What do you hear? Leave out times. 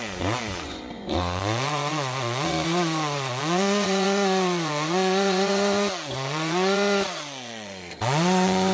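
Echo CS-620P chainsaw cutting firewood, revved to full throttle in long pulls that dip briefly back toward idle between them.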